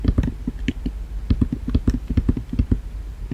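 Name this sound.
computer keyboard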